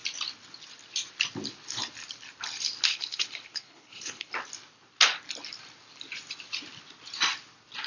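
Handling noise at a desk: scattered small clicks, taps and rustles at irregular spacing, with one sharper knock about five seconds in.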